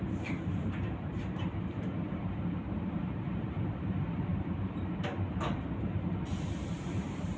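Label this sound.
spray gun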